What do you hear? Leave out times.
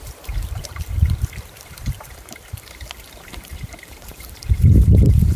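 Sea water trickling and lapping gently along a rocky shoreline, with scattered small clicks and uneven low rumbling surges.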